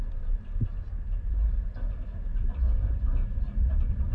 Pasiliai, Lithuania, metallic fence
strong metallic fence quarding living area of european bisons. contact microphones recording